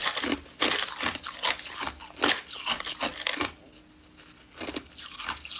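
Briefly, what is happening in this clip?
Hard ice being bitten and chewed: an irregular run of sharp, crisp cracks and crunches as chunks are broken and crushed between the teeth.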